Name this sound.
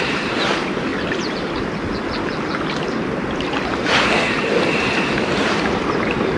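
wind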